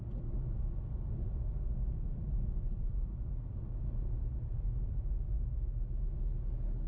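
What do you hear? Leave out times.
Car driving steadily at road speed: a continuous low rumble of engine and tyres on tarmac, with wind noise.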